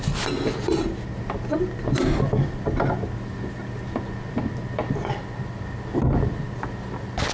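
Handling noises as things are moved about on a wooden table: scattered knocks and rubs, with the loudest thump about six seconds in and a couple more near the end.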